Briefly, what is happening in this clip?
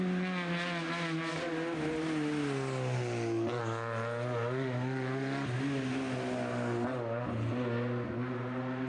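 Ford Sierra rally car's engine at full throttle, its pitch climbing and dropping again and again as it shifts up and down through the gears.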